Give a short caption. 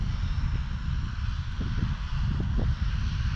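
Wind buffeting an action camera's microphone.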